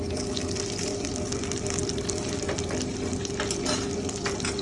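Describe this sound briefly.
Butter melting and sizzling in a hot nonstick pan, with many small scattered pops and crackles over a steady low hum.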